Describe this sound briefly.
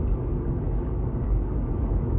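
Low road rumble inside a 2018 Tesla Model 3's cabin while driving.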